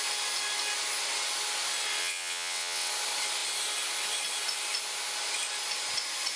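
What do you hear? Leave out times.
Handheld rotary carving tool running at speed, its bit grinding into the wood of a carved sculpture: a steady high whine over a continuous grinding hiss.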